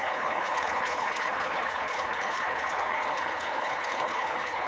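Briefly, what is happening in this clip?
Model railroad passenger train rolling past, its streamlined cars clattering and rattling along the track over a steady hum that eases slightly as the train moves on.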